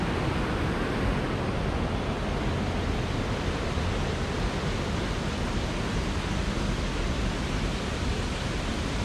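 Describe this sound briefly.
Steady rush of a rocky stream's rapids and white water.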